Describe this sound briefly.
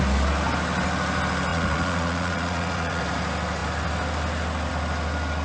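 Heavy diesel engine of a crawler bulldozer running at a steady low speed.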